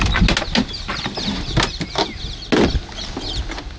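A string of sharp clicks and knocks from medical equipment, a syringe and vials, being handled at a vehicle's open boot, with the loudest knock about three seconds in.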